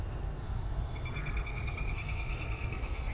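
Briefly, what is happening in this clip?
Small songbirds singing repeated quick chirping phrases.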